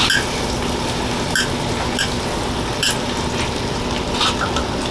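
Metal serving tongs clicking against a stainless steel frying pan, five light sharp clicks spread out, the last one softer, as vegetables and noodles are tossed. Under them is a faint steady hiss of the pan cooking.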